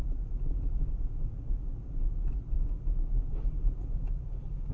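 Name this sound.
car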